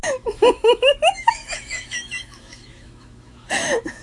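A person giggling in a quick run of short, rising laughs that trail off after about two seconds. A short burst of noise follows near the end.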